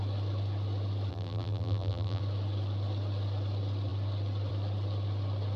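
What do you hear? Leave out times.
Spinach and onions cooking in a steel pot, a soft, even sizzle over a constant low hum.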